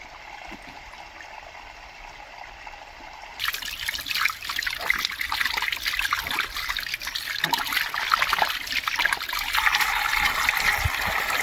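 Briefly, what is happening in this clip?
Water running out of a cut bamboo pipe and splashing onto muddy ground.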